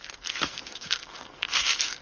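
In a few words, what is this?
tinder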